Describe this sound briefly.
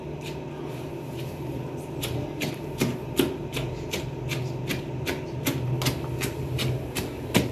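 Pomegranate seeds being crushed in a plastic basin.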